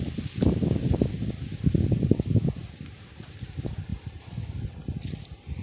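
Walking through a garden: irregular low footfalls on grass and leaves brushing close by, louder in the first half.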